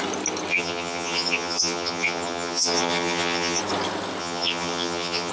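Oil sizzling gently around raw minced-meat kababs shallow-frying in a nonstick frying pan, with scattered small pops and spits. There is one louder crackle near the middle, as a second patty is laid into the hot oil.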